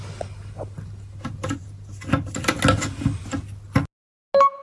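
Irregular small clicks and taps from a cat poking about in a wet porcelain washbasin, over a steady low hum. The sound cuts off about four seconds in, and a single short bell-like ding follows.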